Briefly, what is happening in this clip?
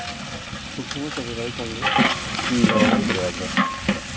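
Sliced onions and green chillies frying in hot oil in a large metal pot over a wood fire, sizzling steadily, while a long spatula stirs and scrapes through them.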